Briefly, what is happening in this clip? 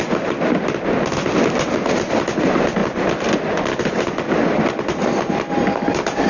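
Many aerial fireworks and firecrackers going off at once: a continuous dense crackle of bangs and pops with no pauses.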